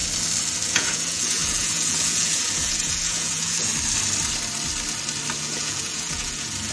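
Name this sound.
frying pan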